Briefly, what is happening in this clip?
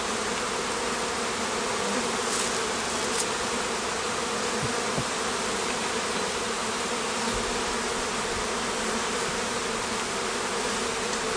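Honey bees buzzing steadily around opened hives, a continuous hum.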